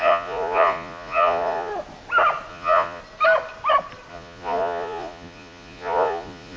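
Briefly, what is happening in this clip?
Beagles baying.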